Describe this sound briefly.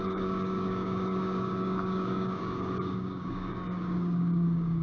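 Race-track car engine heard from onboard, pulling hard with the revs climbing steadily.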